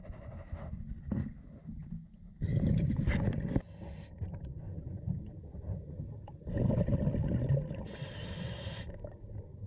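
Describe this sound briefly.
A scuba diver breathing through an open-circuit regulator, heard underwater.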